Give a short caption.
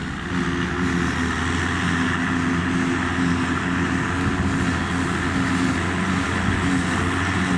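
Claas Jaguar 820 self-propelled forage harvester working under load.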